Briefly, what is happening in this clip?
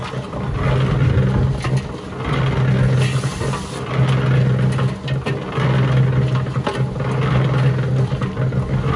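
Harbor Freight electric cement mixer running, its motor humming steadily while the drum turns and the concrete mix and stones tumble and scrape inside.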